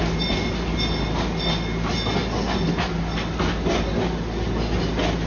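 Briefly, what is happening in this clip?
Wooden passenger train coach running along the track, heard from inside: a steady rumble with the clickety-clack of the wheels and scattered knocks. It starts abruptly just after a brief dropout.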